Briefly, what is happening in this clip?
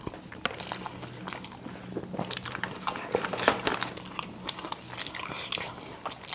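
Close-miked chewing and biting of chocolate-coated momos with a brownie filling: a steady run of small mouth clicks and crackles.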